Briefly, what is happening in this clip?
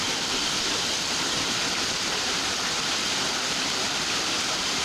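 A heavy downpour of hail and rain.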